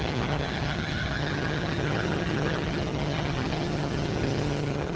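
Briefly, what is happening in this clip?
Gasoline rental go-kart engine running at speed through the corners, its pitch easing down in places.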